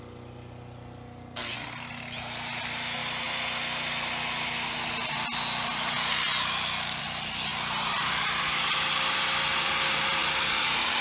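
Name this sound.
angle grinder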